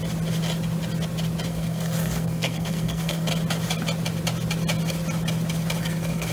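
Light, irregular taps and scratches of a watercolour brush dabbing paint onto paper to stipple shrubs, over a steady low electrical hum.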